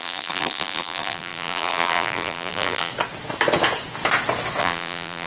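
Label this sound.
frying pan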